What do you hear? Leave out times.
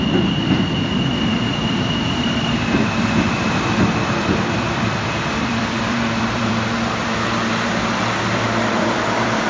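R160 subway train pulling into the station and braking to a stop: heavy wheel rumble and clatter on the rails, with a high electric whine that steps to a new pitch several times as it slows.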